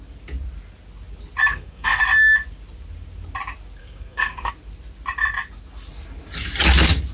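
Continuity tester beeping about five times in short bursts, one beep held longer, as the probes touch the repaired contacts of a G-scale track switch. Each beep means the rail circuit has continuity. A brief louder noise comes about seven seconds in.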